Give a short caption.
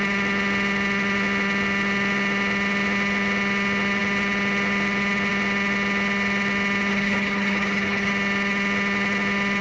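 Airstar International Mongoose RC model helicopter running in flight on low rates and low idle, its engine and rotor making a steady drone that holds one pitch without revving.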